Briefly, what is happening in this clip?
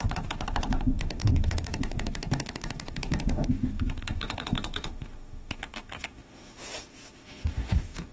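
Asus ROG Azoth mechanical keyboard with factory-lubed ROG NX Red linear switches being typed on, a fast run of sharp keystroke clacks with a couple of short pauses.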